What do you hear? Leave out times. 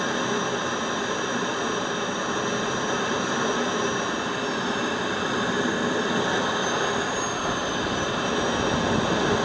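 Miniature gas-turbine engines of radio-controlled model jets running steadily on the ground: an even jet rush with a high-pitched whine that slowly wavers up and down in pitch.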